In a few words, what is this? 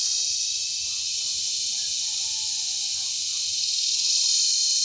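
cicada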